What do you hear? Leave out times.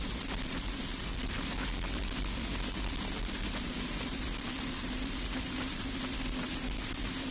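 Racing kart's single-cylinder Briggs & Stratton Animal four-stroke engine running at racing speed, heard from an onboard camera with heavy wind rush over the microphone.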